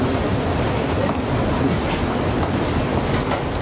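Lamb mince ragout cooking in a pan on the stove as it is stirred, against a steady rushing noise, with a few faint clinks of the spoon on the pan.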